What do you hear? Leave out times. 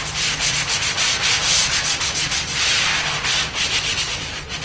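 Rough side of a hand sanding sponge rubbed in quick back-and-forth strokes over dried drywall joint compound, rough-sanding the first coat smooth.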